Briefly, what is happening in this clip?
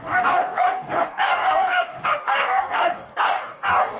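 A group of small terriers, Scottish terriers and a Jack Russell-type, barking over and over: short, sharp barks in quick succession, several dogs overlapping.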